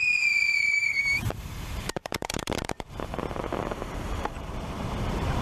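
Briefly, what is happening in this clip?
Rocket motors of a girandola, a flying firework wheel, burning with a steady rushing noise and a low rumble.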